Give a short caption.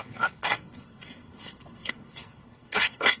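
Leaf rake scraping over dirt and dry grass debris in short strokes.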